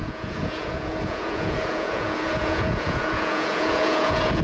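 Boeing 747-8's four GEnx-2B turbofan engines running with a steady whine, growing gradually louder, with wind buffeting the microphone.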